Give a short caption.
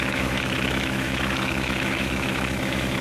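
Biplane engine and propeller droning steadily.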